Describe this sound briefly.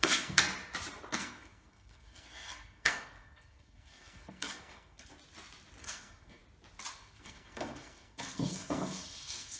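Scattered knocks, clatters and scrapes of a plasterer's filling knives and tools being handled and set down.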